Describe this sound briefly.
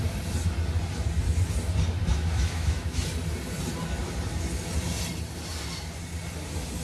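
CSX freight train's open-top hopper cars rolling past close by: a steady low rumble of steel wheels on rail with occasional clicks and clanks.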